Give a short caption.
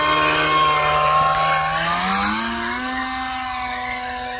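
Electric motor and propeller of a 48-inch Dave Boddington Tiger Moth RC biplane in flight, a steady pitched whine.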